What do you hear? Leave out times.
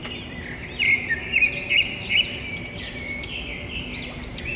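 Many small birds chirping and twittering together in a dense, busy chorus.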